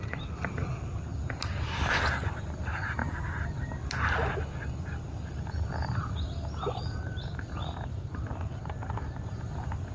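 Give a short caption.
Rooster crowing at a distance now and then over a faint steady background.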